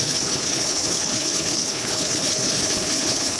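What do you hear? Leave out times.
Kitchen exhaust fan running steadily and quite noisy: an even whooshing noise with a constant hum tone.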